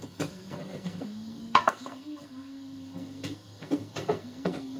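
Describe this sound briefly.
Kitchen clatter: scattered knocks and clicks of utensils and cookware.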